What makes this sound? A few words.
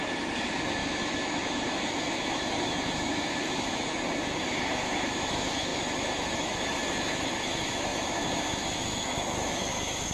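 jet engine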